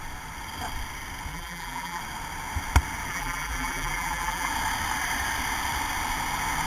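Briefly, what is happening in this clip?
Wind and road noise on a helmet-mounted camera riding a bicycle in traffic.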